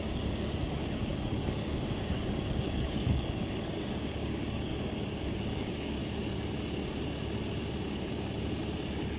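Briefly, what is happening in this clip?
Isuzu dump truck's diesel engine running steadily as its hydraulic hoist tips the loaded bed.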